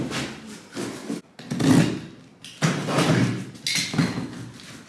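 A parcel being unpacked by hand: packaging rustling, scraping and knocking in several separate bursts with short pauses between them.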